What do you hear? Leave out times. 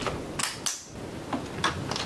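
Sharp metallic clicks and clacks of an unloaded AR-15 rifle being worked through repeated dry-fire reps: the safety selector flicked off and the trigger pulled so the hammer snaps on an empty chamber, with handling of the rifle in between.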